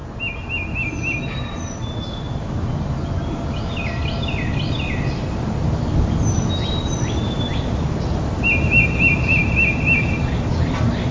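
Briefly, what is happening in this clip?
Outdoor nature ambience of birds calling.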